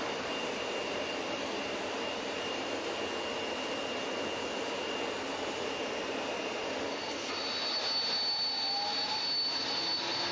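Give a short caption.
Biesse Skipper 100 CNC panel boring machine running, a steady mechanical noise with a high whine.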